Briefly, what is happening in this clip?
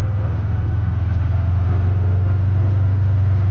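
Motor vehicle engine running at a steady speed: a loud, low, even drone.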